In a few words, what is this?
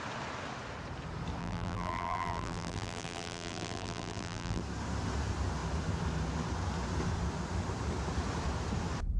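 car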